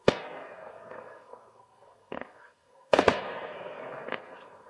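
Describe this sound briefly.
Fireworks display.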